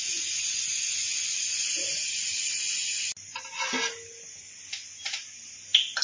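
Slices of kaath alu (wood potato) frying in hot oil, a steady sizzle that cuts off suddenly a little past three seconds in. After that come a few faint clicks and taps.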